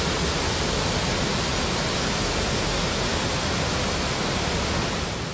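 Steady rushing of a torrent's water, fading out near the end.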